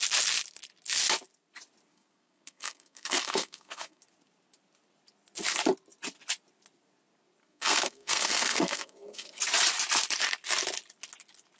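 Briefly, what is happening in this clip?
Plastic grocery packaging crinkling and rustling as bags of spinach, tortilla chips and noodles are handled and set down, in irregular bursts separated by short silences.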